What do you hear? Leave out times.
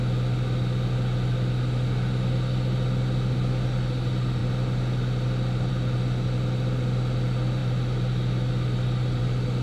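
Light aircraft's piston engine and propeller droning steadily, heard inside the cabin of a small high-wing plane.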